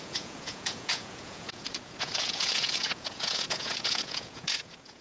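Small plastic and wooden kit parts being handled and set down on a wooden tabletop. Light clicks and taps come first, with a sharp click about two seconds in, then a stretch of scraping and rustling, and a few more clicks near the end.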